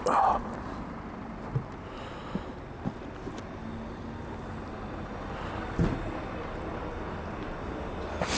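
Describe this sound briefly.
Givi Trekker Outback aluminium motorcycle top box being opened and shut.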